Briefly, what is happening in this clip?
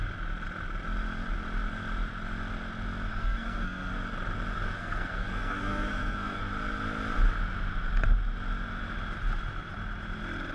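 Pit bike engine running under throttle on a dirt trail.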